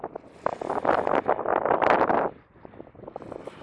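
Wind buffeting the microphone in gusts, with a loud stretch from about half a second to two and a half seconds in, then a drop before it picks up again near the end.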